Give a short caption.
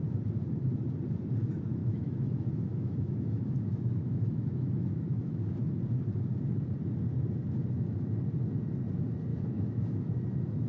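Cabin noise inside a Boeing 737-800 rolling down the runway for takeoff: a loud, steady low roar from its CFM56-7B engines at takeoff power, with a few faint steady whining tones on top.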